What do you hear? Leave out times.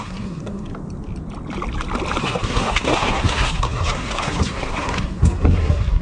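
Water splashing and sloshing around a kayak.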